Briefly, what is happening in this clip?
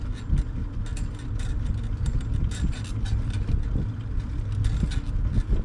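Low wind rumble on the microphone together with the clatter and rattle of a bicycle-towed dog trailer rolling over a paved path, with frequent small clicks and knocks throughout.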